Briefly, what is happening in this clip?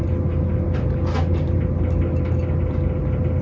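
A cat chewing dry kibble from a ceramic bowl: irregular small crunches and clicks over a steady low hum.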